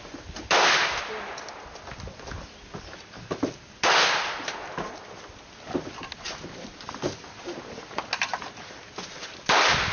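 Three gunshots, several seconds apart, each followed by a short ringing decay.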